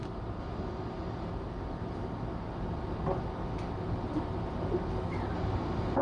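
Steady low rumbling room noise, with a few faint light taps and a short, sharper sound near the end.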